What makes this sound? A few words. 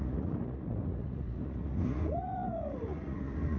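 snowmobile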